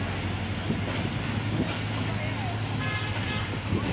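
Passenger train pulling away, its diesel locomotive giving a steady low drone, with a short horn tone about three seconds in.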